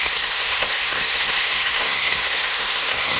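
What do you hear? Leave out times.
A rolled wild boar roast searing in hot rapeseed oil in a stainless steel pot, sizzling steadily with scattered small crackles.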